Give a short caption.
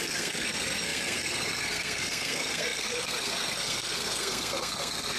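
A vehicle engine running steadily in the background, with faint, indistinct voices and general outdoor noise.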